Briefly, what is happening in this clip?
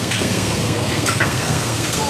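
Hoi tod (crispy shellfish pancake) frying on a large flat griddle with steady sizzling, and metal spatulas clanking and scraping on the pan now and then.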